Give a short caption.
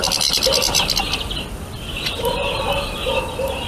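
Small finches twittering and chirping with short, quick notes.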